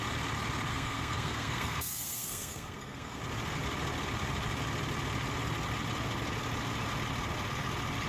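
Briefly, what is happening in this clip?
Fire engine's diesel engine running as it pulls up and stops.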